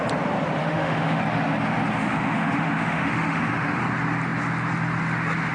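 Steady, continuous hiss of distant highway traffic, with a faint low steady hum beneath it.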